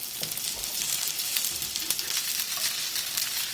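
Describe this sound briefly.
Sliced zucchini sizzling in hot coconut oil in a cast iron skillet, a steady frying hiss.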